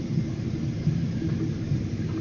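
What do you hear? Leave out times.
Steady low roar of airliner cabin noise, jet engines and rushing air, heard from inside the cabin while the plane climbs after take-off.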